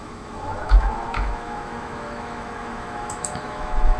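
A few computer mouse clicks: two about a second in and a couple of fainter ones near the end, over quiet room tone.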